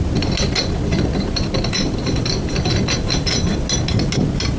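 Brass union nut being threaded by hand onto a brass valve body, its threads making a run of light, irregular metallic clicks.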